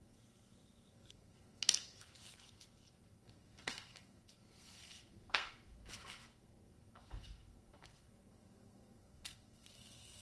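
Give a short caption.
Cardstock pieces being handled on a cutting mat: scattered sharp taps and short scratchy rustles as the paper is lifted, slid and pressed down, with a pen-like tool worked along the edges.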